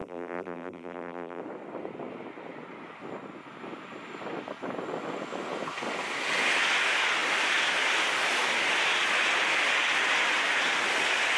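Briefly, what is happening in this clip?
An ICE high-speed electric train passing close by at speed.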